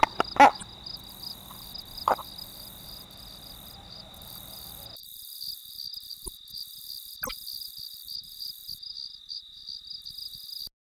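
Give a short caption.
Insects trilling steadily in a fast, pulsing high-pitched chorus.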